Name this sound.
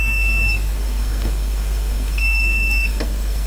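multimeter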